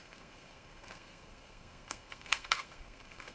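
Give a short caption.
Small hand tools being picked up and handled on a wooden workbench.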